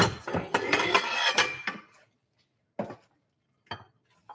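Ceramic plates clattering and clinking as they are lifted down from a kitchen cabinet, over the scrape of a utensil tossing spaghetti in a sauté pan; the clatter lasts about two seconds, then a few single knocks follow.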